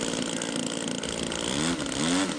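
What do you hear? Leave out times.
Brand-new Desert Aircraft DA-120 twin-cylinder two-stroke gas engine on a giant-scale RC plane running on its first run.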